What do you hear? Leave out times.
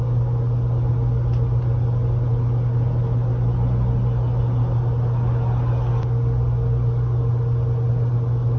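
A steady low hum with a fainter, higher steady tone above it, unchanging in level, like a fan or other small machine running in the room.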